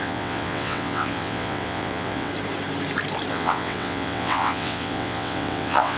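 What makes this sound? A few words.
water splashing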